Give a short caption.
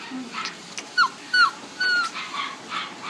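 West Highland White Terrier puppy yipping.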